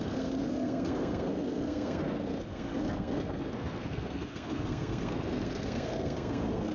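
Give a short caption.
Dirt bike engine running hard on a trail ride, its revs rising and falling with the throttle, with wind and jolting noise on the helmet-mounted microphone.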